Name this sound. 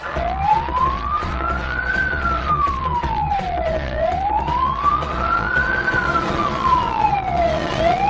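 police siren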